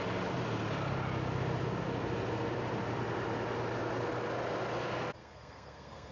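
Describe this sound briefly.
Large coach buses passing on a road.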